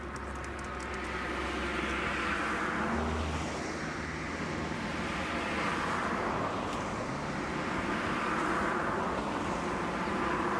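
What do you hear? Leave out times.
Tobu 6050 series electric train approaching on the track.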